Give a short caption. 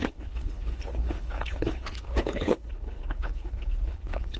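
Close-miked chewing and crunching of crisp pan-fried stuffed flatbread, with a few louder bites into the crust, over a steady low hum.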